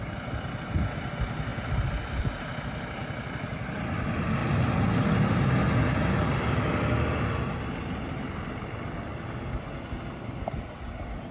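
Mercedes-Benz Citaro city bus engine pulling away from a stop. The engine note swells to its loudest about halfway through as the bus gets going, then fades steadily as it drives off.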